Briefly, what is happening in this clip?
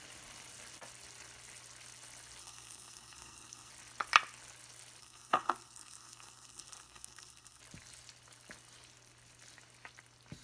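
Squid adobo simmering faintly in a stainless pan, broken by a dozen or so sharp clicks and clinks.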